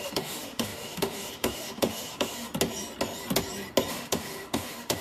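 Handheld sharpener stroked along a curved steel blade clamped in a vise, a scraping stroke about two and a half times a second. The sound cuts off suddenly near the end.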